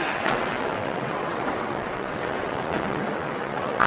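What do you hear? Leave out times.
Skateboards rolling on wooden ramps with boards slamming and clacking in an echoing hall.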